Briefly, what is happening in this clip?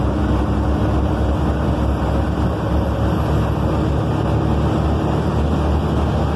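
Inside a 2013 Gillig Low Floor transit bus under way: its Cummins ISL9 inline-six diesel runs steadily under continuous road and tyre noise.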